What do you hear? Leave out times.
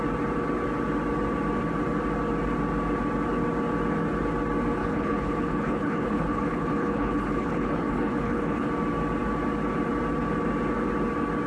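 Steady electrical hum with hiss: several fixed tones over an even noise floor, unchanging.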